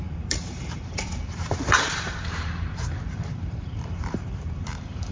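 A single sharp crack about one and a half seconds in, with a short ring after it: a Short Porch Drip Johnny Dykes one-piece composite senior slowpitch softball bat hitting a softball. A few faint ticks and knocks come before and after it.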